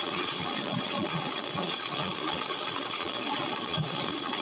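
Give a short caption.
Flexwing microlight trike's engine and pusher propeller droning steadily in level cruise flight. Over it, irregular short low thumps of wind buffeting the microphone.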